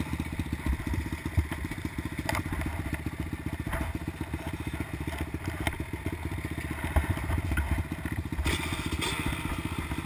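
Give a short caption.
Dirt bike engines idling steadily.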